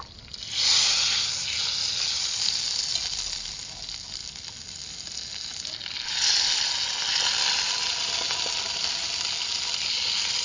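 Butter sizzling in a hot frying pan over a small canister camp stove. About six and a half seconds in, the sizzle grows louder as cutthroat trout fillets are laid into the fat.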